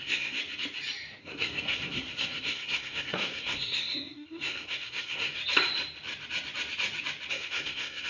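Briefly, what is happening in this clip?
Carrot being grated on a small metal hand grater.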